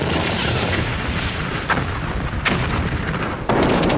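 A loud explosion-like rumble that starts abruptly and runs on, with sharp cracks and crackling through it.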